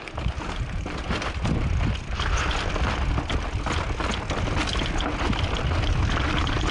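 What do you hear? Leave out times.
Mountain bike riding down a dirt trail, heard from a helmet camera: wind buffeting the microphone, tyres on dirt and loose stones, and the bike's chain and frame rattling and clattering over bumps.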